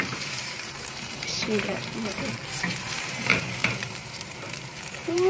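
Egg omelette with chopped shallots sizzling steadily in hot oil in a frying pan, with a few short scrapes and knocks of a wooden spatula against the pan as the omelette is turned over.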